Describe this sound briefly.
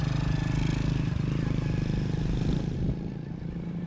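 Pickup truck engine running on the move.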